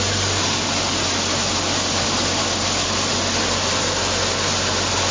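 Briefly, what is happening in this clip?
Tractor-driven multi-crop thresher running steadily under load as crop is fed in. A Kubota MU5501's 55 hp diesel engine powers the threshing drum and fans, giving a constant low engine drone under a loud, even rush of machinery noise.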